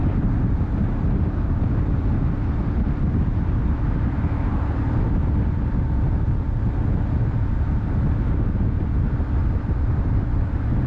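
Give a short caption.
BMW R1150R's 1130 cc boxer-twin engine running under way, mixed with dense low wind and road noise.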